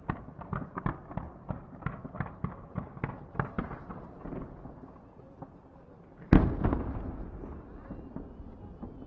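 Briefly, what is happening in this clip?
Fireworks: a low rumble dying away.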